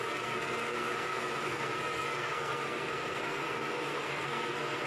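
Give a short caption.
Ship's engine-room machinery running steadily: a constant loud mechanical din with a steady high whine over it.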